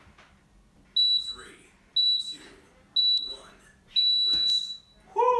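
Interval workout timer beeping the countdown to the end of a work interval: three short high beeps a second apart, then a longer beep marking the switch to rest. A person's voice follows near the end.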